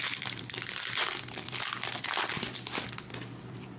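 Foil wrapper of a Panini Contenders basketball card pack crinkling and crackling as it is torn open by hand, the crinkling easing off about three seconds in.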